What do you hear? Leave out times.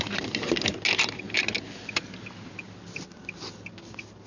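Clicks, knocks and rustling of handling inside a car's cabin.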